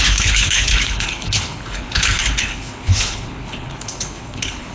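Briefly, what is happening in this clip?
Typing on a computer keyboard.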